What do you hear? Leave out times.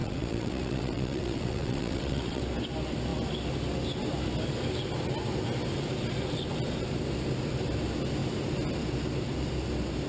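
Steady rush of air over a glider's canopy and fuselage in gliding flight, heard inside the cockpit as a loud, even noise with a low rumble.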